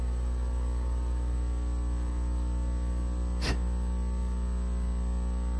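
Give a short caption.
Steady electrical mains hum.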